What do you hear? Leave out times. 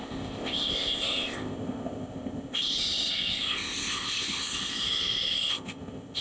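Recorded cat meows playing from a laptop's speakers.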